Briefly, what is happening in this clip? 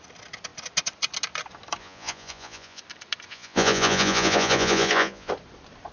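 A hand saw cuts the walls of a dado across a hardwood board against a clamped guide board.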